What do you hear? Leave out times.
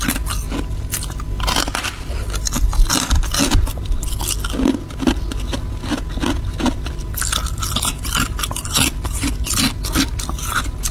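Freezer frost being bitten and chewed close to the microphone: a dense, irregular run of crisp crunches.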